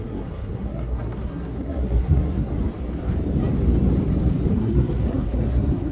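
Boardwalk tram rolling along the wooden boardwalk, heard from on board as a steady low rumble.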